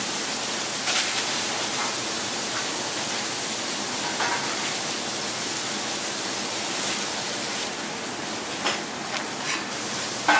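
Steady hiss of commercial kitchen background noise, with a few faint clicks and clinks of handling, the loudest near the end.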